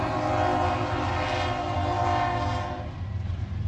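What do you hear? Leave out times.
Raised-letter Nathan K3HL air horn on a Union Pacific C44ACM locomotive sounding its multi-note chord.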